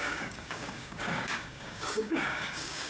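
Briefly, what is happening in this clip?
Panting breath and footsteps on a wooden floor.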